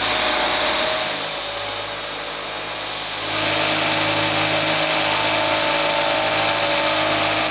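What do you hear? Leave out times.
Belt grinder running a 60-grit belt over a 6-inch contact wheel, grinding the bevels into a hardened steel dagger blade.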